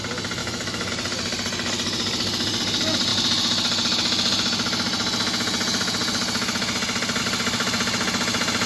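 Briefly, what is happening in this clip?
Heavy machinery's engine running steadily and loudly, with a fast, even pulse.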